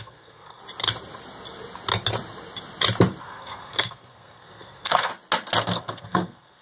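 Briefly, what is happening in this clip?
Knife whittling a small wooden dowel by hand.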